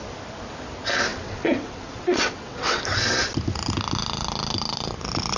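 Domestic cat purring close up, a dense, finely pulsing sound that starts about three and a half seconds in. Before it come three short, breathy noises.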